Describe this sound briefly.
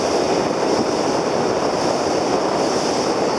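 Rigid inflatable boat running at speed on open sea: steady outboard motor noise, with water rushing along the hull and wind buffeting the microphone.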